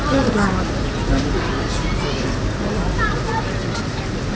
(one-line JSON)
{"title": "Buitenhof, Den Haag, Nederland - Buitenhof on Easter day.", "date": "2015-04-05 15:10:00", "latitude": "52.08", "longitude": "4.31", "timezone": "Europe/Amsterdam"}